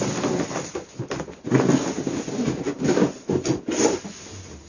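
Large cardboard box being handled and set down on a tile floor: irregular cardboard rubbing and scraping with a few soft knocks.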